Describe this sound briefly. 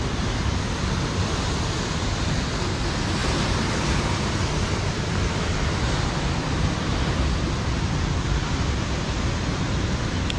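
A steady, even rushing noise with no separate events, holding at one level throughout.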